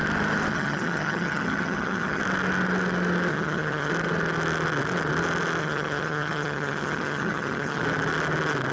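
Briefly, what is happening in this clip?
Aprilia RSV1000 Factory's V-twin engine running at speed, recorded onboard, over a steady rush of wind. The engine note slowly sinks and rises again.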